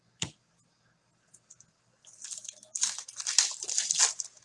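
A short tap about half a second in, then a foil hockey card pack wrapper crinkling and tearing as it is ripped open, a crackling that lasts about two seconds near the end.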